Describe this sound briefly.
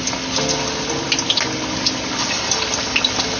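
Meatballs deep-frying in a pan of hot oil: a steady sizzle full of crackles and pops.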